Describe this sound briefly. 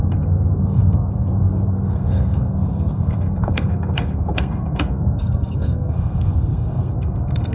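Scattered clicks and knocks of parts being handled and fitted by hand as a backpack leaf blower is reassembled around its new carburetor.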